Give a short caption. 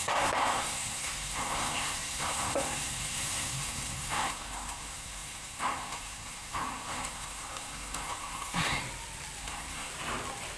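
Bitter gourd, tomato, onion and egg sizzling in a frying pan as they are stirred, with scattered scrapes and knocks against the pan.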